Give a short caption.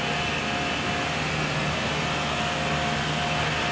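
Steady machine drone of a large rooftop HVAC unit running, a fan rush with a low hum and a higher held tone.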